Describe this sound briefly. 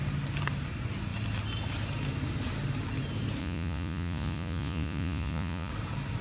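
Outdoor ambience: a steady low hum with faint, short bird-like chirps now and then.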